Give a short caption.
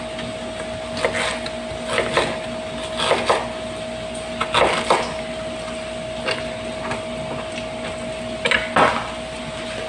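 Kitchen work sounds over a steady hum.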